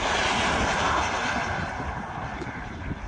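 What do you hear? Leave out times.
Rivian R1T electric pickup passing close by at speed.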